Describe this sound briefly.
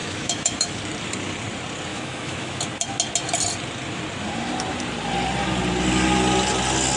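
A metal spoon beating eggs in a steel mug, clinking rapidly against the metal.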